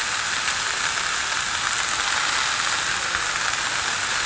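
Carrots, green beans and onions sizzling steadily as they fry in a little oil and margarine in a skillet.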